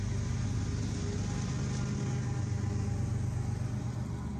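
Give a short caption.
Diesel freight locomotive engine running loud and steady.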